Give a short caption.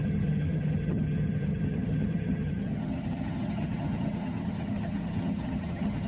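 Drag-racing Chevy S10 pickup's engine running loud and steady, first heard from inside the caged cab.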